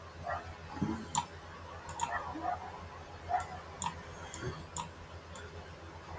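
About ten light, sharp clicks at irregular intervals over a faint steady low hum.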